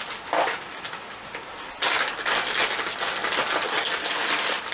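A sharp tap about half a second in, then a few seconds of crinkling and rustling plastic as a laptop charger is unwrapped from its clear plastic bag.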